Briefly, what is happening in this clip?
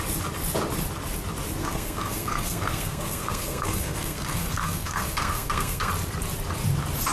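Trigger spray bottle of multipurpose cleaner being squeezed over and over onto a bathroom sink, faint short spritzes in a rapid, even run.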